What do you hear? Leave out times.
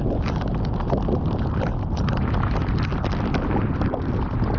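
Stormy wind buffeting the microphone as a steady low rumble, with many scattered sharp clicks throughout.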